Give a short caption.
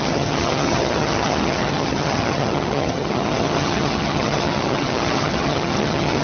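Steady wind rushing on the microphone, mixed with the wash of sea waves.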